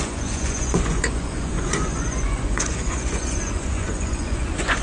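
Insects chirping in short, high, pulsing trills that come back every second or so, with scattered light clicks and knocks.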